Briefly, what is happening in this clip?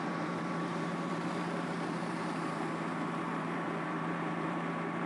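A pressure washer running steadily, its engine and pump humming under the hiss of water jets from a rotary surface cleaner on concrete.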